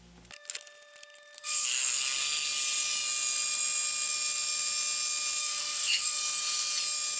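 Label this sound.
lathe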